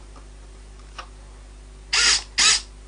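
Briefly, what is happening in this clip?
Handling sounds of a circuit board being set and clamped in a small PCB vise.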